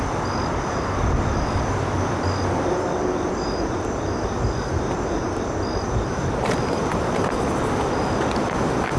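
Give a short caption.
Crickets chirping at night: a steady high trill with a slower repeated high chirp, over faint outdoor background noise.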